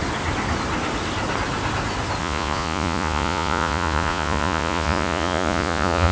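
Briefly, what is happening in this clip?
Steam locomotive approaching in the distance, faint and slowly growing louder.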